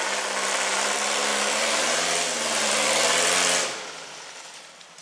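Volkswagen engine of a rail buggy running hard under load, its pitch rising slightly, then dropping away sharply about four seconds in.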